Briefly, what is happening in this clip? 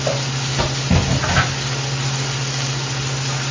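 A marinated pork chop searing in a hot cast-iron skillet.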